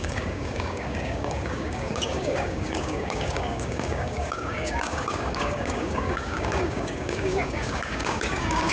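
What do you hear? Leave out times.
Pickleball rally: paddles striking a hard plastic pickleball in a quick series of sharp pocks.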